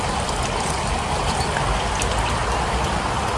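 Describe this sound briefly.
Steady trickle of running water.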